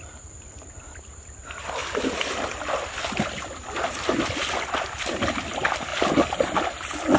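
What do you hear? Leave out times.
Heavy water splashing and sloshing as a person wades and thrashes through a shallow stream, grabbing at something in the water.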